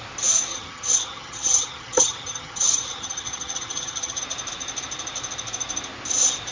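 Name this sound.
brushless motor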